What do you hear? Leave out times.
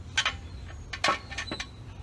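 Scattered sharp metallic clicks and clinks of spacers, Allen bolts and nuts being fitted by hand at a motorcycle's front fender mount, a few of them ringing briefly.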